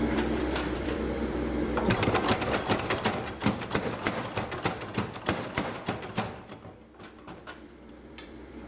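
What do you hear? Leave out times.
Massey 1cwt overhanging spring power hammer forging red-hot steel.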